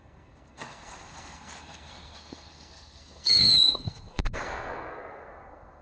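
Small whistling firework rockets firing: a hiss starts about half a second in, then a brief, loud, shrill whistle with a slightly falling pitch as a rocket goes up, followed about half a second later by a sharp bang that dies away in a long echo.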